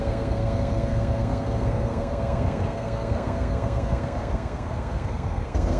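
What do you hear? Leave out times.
MAN TGA 33.480 truck's straight-six diesel running steadily while its loader crane is worked, with a steady hum from the hydraulic drive over the low engine rumble.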